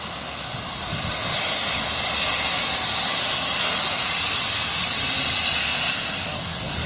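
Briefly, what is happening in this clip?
Small narrow-gauge steam locomotive blowing steam from its open cylinder drain cocks.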